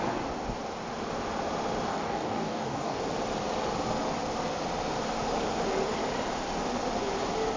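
Steady din of an underground subway platform, with a train standing at the platform and people walking past. A few steady tones begin near the end.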